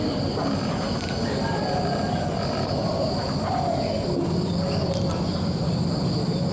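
Outdoor ambience dominated by a steady, high-pitched insect drone, with faint scattered bird chirps and a single short thump about four and a half seconds in.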